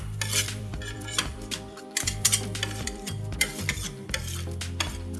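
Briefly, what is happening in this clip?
Steel spatulas scraping and chopping a thin sheet of frozen grape drink on a cold steel ice-cream pan: quick, irregular rasping scrapes with sharp taps of metal on metal.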